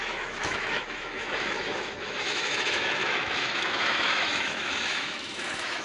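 A ground-spinner firework (chakri) spinning on the ground and spraying sparks: a steady rushing hiss that grows louder toward the middle and eases off a little near the end.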